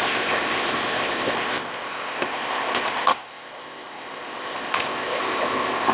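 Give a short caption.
Green chili sambal sizzling steadily as it fries in oil in a pan, with a few sharp clicks and taps of a slotted metal spatula stirring it. The sizzle breaks off abruptly a few times and comes back.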